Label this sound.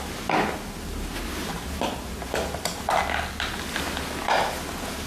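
relay housing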